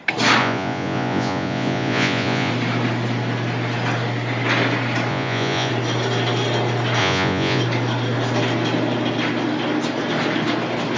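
Rail-type garage door opener raising a sectional garage door: a click as it starts, then the opener motor's steady hum under the clatter and knocks of the door moving up its tracks.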